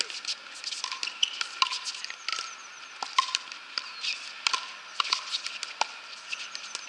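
Pickleball paddles striking a hollow plastic pickleball again and again in rallies: sharp pops with a short ring, coming irregularly and often several a second, some loud and some fainter.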